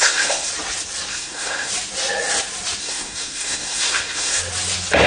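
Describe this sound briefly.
Small paint roller rolled in short strokes over a primed plaster door reveal, spreading latex paint: a soft, repeated rubbing with each stroke.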